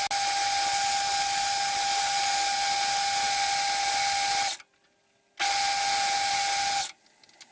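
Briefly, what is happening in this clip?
Metal lathe running while an insert tool faces and turns a bronze casting held in the chuck.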